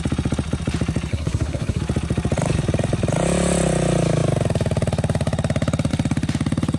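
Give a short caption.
2008 Yamaha YFZ450 quad's single-cylinder four-stroke engine idling with a rapid, steady beat.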